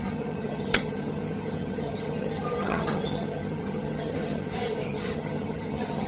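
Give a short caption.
Wooden rolling pin rolling paratha dough on a floured wooden board: a continuous soft rubbing and rasping over a steady low hum.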